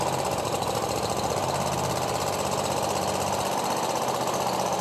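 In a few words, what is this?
mower engine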